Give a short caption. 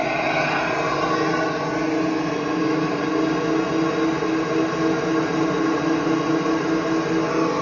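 SuperFlow flow bench blower running at full draw, pulling air through a Holley 850 carburetor topped with a 5-inch K&N air filter, with a loud, steady rush of air.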